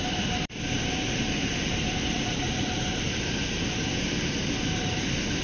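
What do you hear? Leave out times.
Ford Ranger 2.2-litre diesel engine running steadily at an even speed, freshly rebuilt after a general overhaul.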